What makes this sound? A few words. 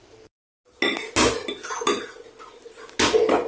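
fork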